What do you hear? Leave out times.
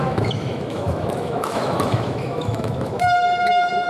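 Badminton doubles rally in a sports hall: sharp racket hits on the shuttlecock and players' footwork, with voices around the hall.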